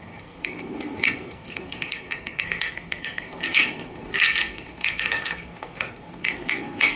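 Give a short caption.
Plastic Lego parts being handled and fitted together.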